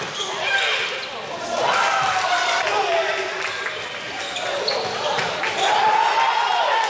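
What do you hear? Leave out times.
Live basketball game in a gym: players' and spectators' voices echo over a basketball bouncing on the court.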